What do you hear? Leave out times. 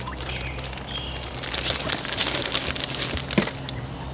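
A thin plastic bag holding a whole processed chicken crinkling faintly with scattered small clicks as air is drawn out through a hard plastic straw.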